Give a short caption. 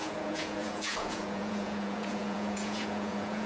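Pliers working on a cooler fan motor: a few sharp metallic clicks and knocks at uneven intervals, one with a brief scrape, over a steady low hum.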